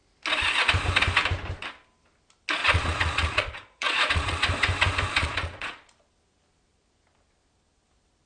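Kawasaki EN450's 454 cc parallel twin cranked on the electric starter in three bursts of rapid chugging, about two seconds, one second and two seconds long, without catching. The hard starting is taken by the owner to be too little fuel or air leaking past intake boots he had not tightened.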